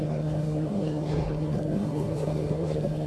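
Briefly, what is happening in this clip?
Steady low hum of a cargo ship's running machinery, one pitch with its overtones and no change in level, with a few faint scrapes.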